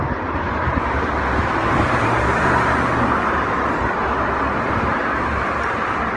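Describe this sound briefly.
Steady hum of road traffic, cars driving past.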